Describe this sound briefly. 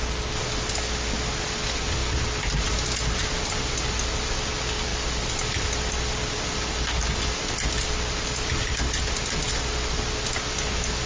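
Computer keyboard keys tapped in scattered, irregular clusters, over a faint steady hum.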